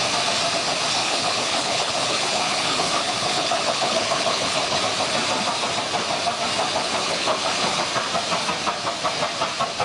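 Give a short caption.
15-inch gauge miniature steam locomotives: a steady loud hiss of steam blowing from a standing locomotive's cylinder drain cocks.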